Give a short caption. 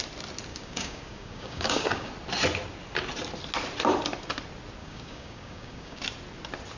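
Packaging being handled: a plastic bag crinkling and a cardboard box insert rustling.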